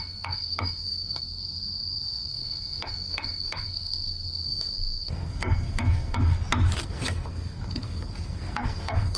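Steel chisel jabbed by hand into a log, its blade knocking and cutting into the wood and prying out chips. A few spaced strikes at first, then a quick run of harder strikes from about halfway.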